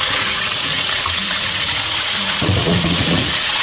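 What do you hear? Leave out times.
Chicken pieces deep-frying in hot oil in a steel pan: a steady, loud sizzle. A metal slotted spoon turns the pieces.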